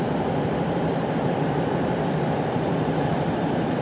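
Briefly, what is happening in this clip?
Steady loud running noise of concrete pile production-line machinery.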